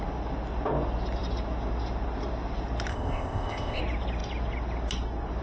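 Pliers working a hose clamp onto a washing machine's corrugated drain hose: a few sharp clicks, the loudest about five seconds in, over a steady low hum.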